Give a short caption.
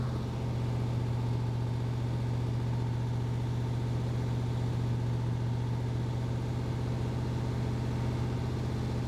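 1992 Chevrolet Corvette V8 revved up from idle and held at a raised, steady engine speed, about 2,400 rpm.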